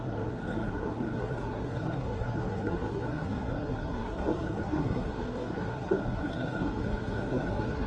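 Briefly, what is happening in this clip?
Wind rushing over an action camera's microphone and road-bike tyres rumbling on asphalt during a descent at about 50 km/h, a steady noise with a faint high whine running through it.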